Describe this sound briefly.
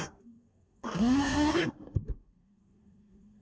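Racing quadcopter's brushless motors and Ethix S3 propellers whining in flight, the pitch rising and falling with the throttle.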